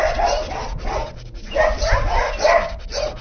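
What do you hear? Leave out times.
A dog barking and whimpering in short, quickly repeated calls, with some panting.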